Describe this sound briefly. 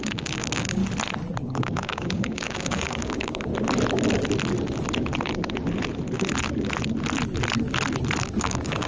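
Steady rain-like noise, thick with small crackles, over a muffled low murmur, with no clear break or change.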